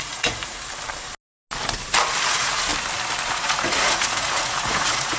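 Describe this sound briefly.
Kimchi and garlic-chive pancake batter sizzling steadily in hot oil in a nonstick frying pan. A spoon clinks and scrapes against the pan now and then as the batter is spread thin.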